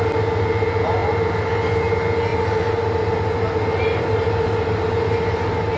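Sightseeing boat's engine running underway: a steady drone with a constant whine over a low hum.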